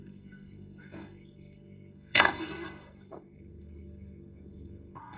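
Dry lentils poured from a bowl into a metal cooking pot: a short rattling rush about two seconds in, with a few faint clicks around it, over a faint steady background hum.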